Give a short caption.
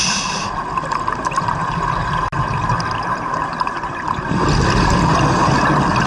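Scuba diver breathing through a regulator underwater.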